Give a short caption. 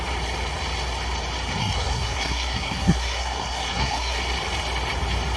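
Corn-harvesting machinery running steadily: a deep engine rumble under several steady whining tones.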